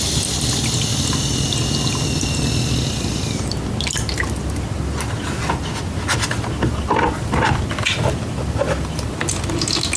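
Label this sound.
pouring water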